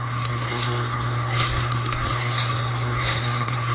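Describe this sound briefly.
Whee-lo-style magnetic rail twirler toy.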